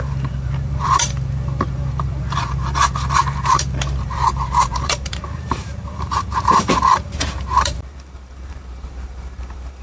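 Sickle blade scraping and cutting at the hard, woody shell of a wood apple: a run of rasping scrapes and sharp clicks that stops about seven and a half seconds in.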